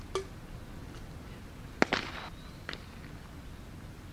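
A pitched baseball smacking into the catcher's leather mitt: one sharp crack about two seconds in, with fainter knocks before and after it.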